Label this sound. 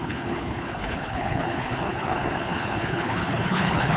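bus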